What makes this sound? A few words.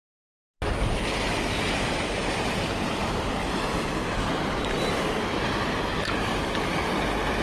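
wind noise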